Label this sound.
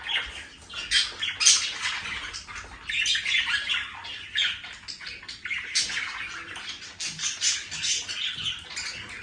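budgerigar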